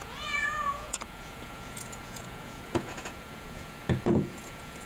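A cat meows once near the start, with a few small clicks of handling after it. About four seconds in comes the loudest sound, a couple of knocks as the Canon TX film camera is set down on a wooden table.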